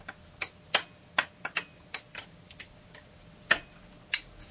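Metal hand tools, needle-nose pliers and a large open-end wrench, clicking and clinking against a Husqvarna 350 chainsaw's clutch. About a dozen sharp, irregular clicks.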